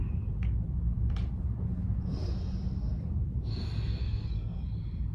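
A woman's slow breathing: a soft inhale about two seconds in, then a longer exhale, over a steady low hum, with a few faint ticks early on.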